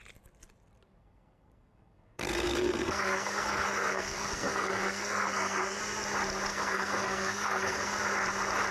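Countertop electric blender switched on about two seconds in and running steadily, blending a full jar of milk and fruit into a creamy drink. Its motor tone drops slightly in pitch near the end. A few faint clicks come before it starts, as the jar and lid are handled.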